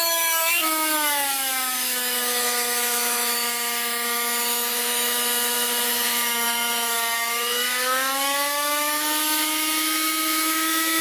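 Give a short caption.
A motor running with a steady whine.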